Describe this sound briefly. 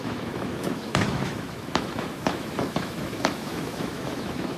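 Aerial firework shells bursting in a dense display: irregular sharp bangs over a continuous rumble and crackle.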